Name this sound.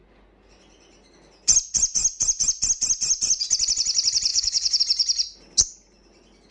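sunbird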